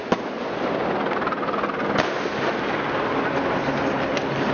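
Sharp bangs of police grenades going off amid tear gas: a loud one just after the start and a second about two seconds in, over continuous crowd and street noise.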